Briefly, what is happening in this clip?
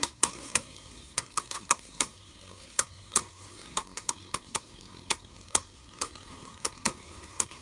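Small plastic clicks as the Beyblade tops are handled.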